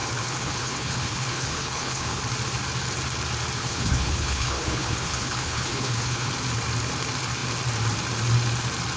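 Thick camel meat masala sizzling in a nonstick kadai on a gas stove: a steady, even hiss, with a faint low hum underneath.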